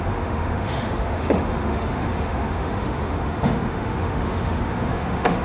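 Steady low outdoor rumble, with three short faint sounds: one about one and a half seconds in, one near the middle and one near the end.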